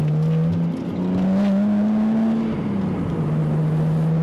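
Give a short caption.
Nissan Skyline R33 GTS-T's turbocharged straight-six running under way.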